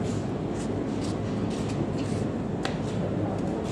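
Steady supermarket background noise: a low hum with a few faint clicks and knocks.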